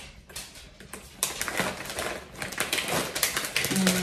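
Plastic packaging crinkling and crackling as a pouch is handled and opened, a run of quick, irregular crackles that gets busier after about a second and a half.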